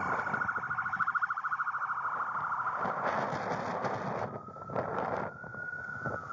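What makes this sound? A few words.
siren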